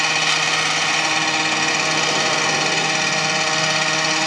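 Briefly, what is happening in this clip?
Small gas engine of a handheld yard tool running steadily at high throttle.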